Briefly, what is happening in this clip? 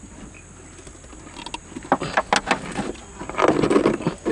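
Handling noises of a nylon gill net and a caught fish in a wooden canoe.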